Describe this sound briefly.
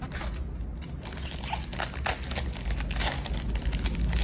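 Foil Magic.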